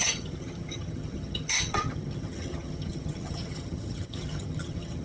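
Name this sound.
spoon and bowl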